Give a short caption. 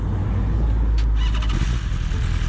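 A sport bike riding along: its engine running under a steady low rumble of wind rushing over the helmet-camera microphone.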